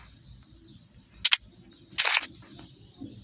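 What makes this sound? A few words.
snaps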